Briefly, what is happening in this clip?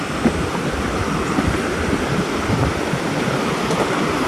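Steady rush of flowing water, growing gradually louder.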